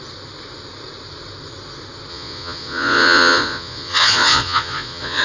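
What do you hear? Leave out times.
A wounded woman's ragged, labored breathing: about a dozen short, heavy breaths in and out, with a few sharp clicks among them.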